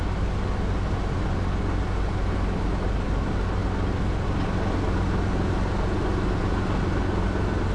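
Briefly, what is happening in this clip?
Hughes 269 light helicopter in cruise flight, heard from inside the cockpit: the steady drone of its piston engine and rotors.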